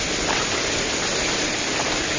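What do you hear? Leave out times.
Paddlewheel aerators churning shrimp-pond water, a steady rushing splash.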